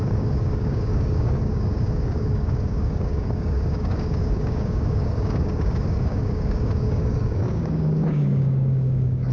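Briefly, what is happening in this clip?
Sea-Doo RXP-X 300 jet ski's supercharged Rotax three-cylinder engine running under way, with loud rushing wind on the microphone and water noise.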